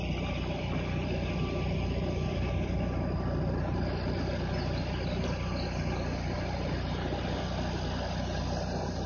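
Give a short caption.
A steady, low engine hum with an even rumble underneath, unchanging throughout.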